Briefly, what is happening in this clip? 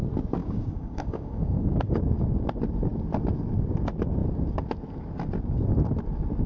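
Skateboard wheels rolling on a concrete sidewalk: a steady, rough rumble broken by frequent sharp clacks as the wheels cross the joints between the slabs.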